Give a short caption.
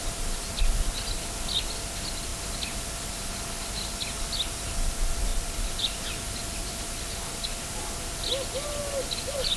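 Small songbirds chirping faintly, short high calls scattered through.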